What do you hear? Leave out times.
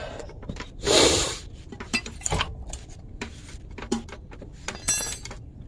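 Scattered clicks and metallic clinks of hand tools and a brake caliper being handled, with a few louder scraping rustles.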